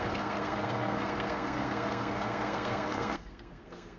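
Steady whirring hum of a fan motor in the kitchen, with faint ticking from the pan of pork afritada simmering on the stove; it cuts off abruptly about three and a half seconds in.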